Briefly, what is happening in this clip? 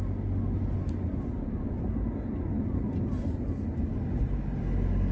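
Road noise inside a moving car's cabin.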